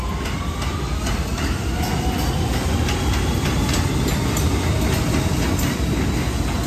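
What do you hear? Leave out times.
New York City subway train pulling out on an elevated track.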